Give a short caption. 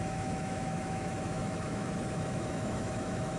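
Tour helicopter in steady cruise flight, heard from inside the cabin: the engine and rotors running with an even, loud rush of noise and a steady whine.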